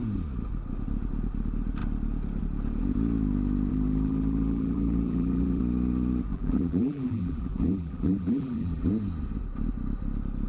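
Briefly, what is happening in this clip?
Kawasaki ZX-6R sport bike's inline-four engine at parking-lot speed.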